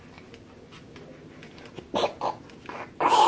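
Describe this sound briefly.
Hard plastic clicks and knocks from hollow plastic egg halves used as a kinetic-sand mold being handled: a few single sharp clicks.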